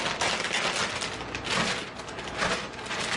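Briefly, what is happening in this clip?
Plastic snack bag of cheese curls crinkling and crackling as it is squeezed and handled, with a few sharper crackles.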